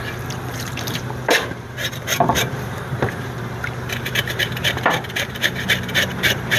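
Kitchen knife blade scraping the singed skin of a piece of wild boar in repeated short strokes, cleaning off the charred hair and dirt, under a steady stream of tap water running into a stainless steel sink. The strokes come in quicker runs from about halfway on.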